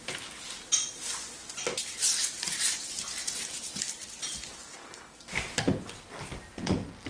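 A broom sweeping a hardwood floor and paper scraps being gathered up by hand: scratchy rustling with a few light clinks and knocks. From about two-thirds of the way in, heavier bumps come as quad roller skate wheels shift on the floorboards.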